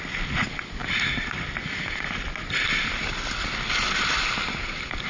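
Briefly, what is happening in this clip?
Skis hissing and scraping through soft, cut-up snow, the swish swelling and fading with each turn, over a low rumble, with scattered sharp clicks.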